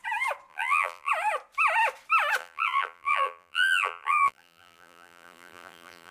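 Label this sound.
civet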